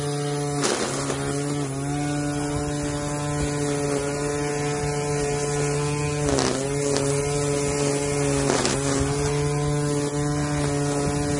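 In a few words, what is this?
string trimmer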